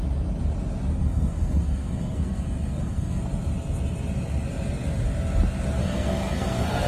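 Steady low road and engine rumble inside a car's cabin while driving. Some higher tones come in near the end.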